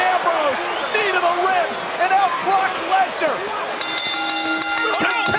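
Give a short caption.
Large arena crowd yelling and screaming, many voices overlapping, with repeated sharp thuds of wrestlers' bodies slamming into the ring apron, mat and barricade during a ringside brawl.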